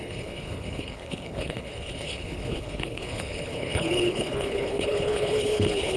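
Gmade Sawback RC scale crawler's brushed electric motor and geared drivetrain whining as it crawls, the whine starting a little over halfway in and holding a near-steady pitch. Scattered clicks and crunches run throughout.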